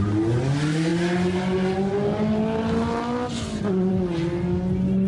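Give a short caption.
Drag-race cars, a Mini Cooper against a Honda Civic, launching off the line at full throttle.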